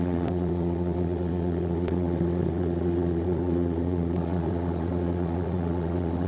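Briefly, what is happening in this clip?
Turboprop airliner cabin drone: the engines and propellers give a steady low hum with a constant tone, heard inside the cabin next to the propeller.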